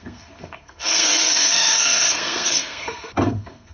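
Rough scraping of wood on wood for about two seconds, loudest at first and then tailing off, followed by a single sharp wooden knock.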